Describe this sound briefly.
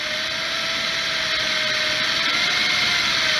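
Electric fishing reel's motor winding in line under load from a bent rod: a steady whine that slowly wavers up and down in pitch as the load changes, over a hiss of spool, water and boat noise.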